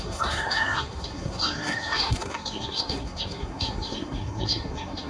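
Gulls calling while feeding: two drawn-out, even-pitched calls in the first couple of seconds. Short high chirps from birds repeat a few times a second throughout.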